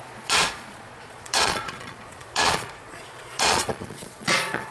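Hammer striking the steel core of a microwave oven transformer, six sharp blows about a second apart with the last two closer together, some with a short metallic ring. The blows are meant to crack the welds that join the two halves of the laminated core.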